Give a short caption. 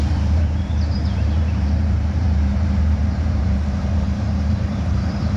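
Passenger river cruise ship passing under way.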